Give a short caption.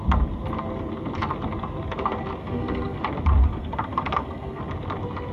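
Raindrops ticking irregularly against window glass.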